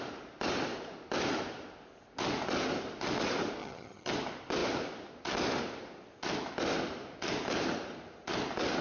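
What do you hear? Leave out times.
Bright Star Pandora's Box 96-shot barrage cake firing.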